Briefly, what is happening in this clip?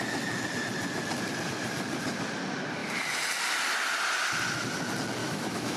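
Mascletà fireworks by Pirotecnia Carlos Caballer: a dense, continuous barrage of firecrackers going off in rapid succession. Several whistling fireworks glide down in pitch over the crackle.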